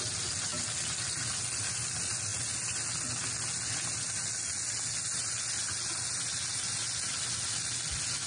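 Lamb chops sizzling steadily in oil in a cast iron skillet as they are turned with metal tongs, over a steady low hum.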